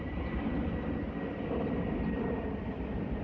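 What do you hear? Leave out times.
Steady low rumble with a faint, steady high tone above it.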